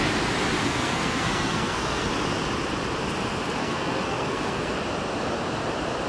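Steady rushing noise of wind and ocean surf, with gusts buffeting at the low end.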